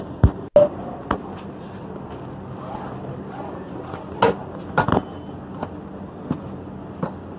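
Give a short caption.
Scattered metallic clicks and knocks from the steel frame and hinge brackets of a folding cot being handled.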